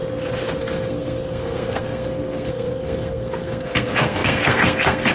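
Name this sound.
battle rope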